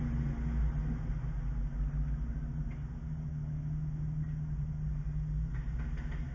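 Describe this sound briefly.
Jeep Wrangler engine idling steadily while stopped, heard from inside the cab.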